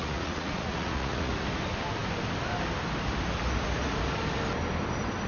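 Steady outdoor background noise: a low rumble and hiss of distant road traffic, with no distinct events.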